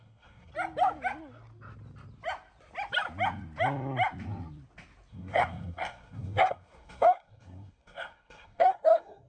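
Several dogs barking and yelping in quick clusters of short, high calls, with a low growl underneath in the middle.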